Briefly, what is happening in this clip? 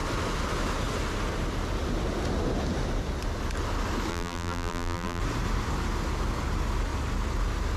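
Sea surf washing over coastal rocks, with wind buffeting the microphone in a heavy low rumble.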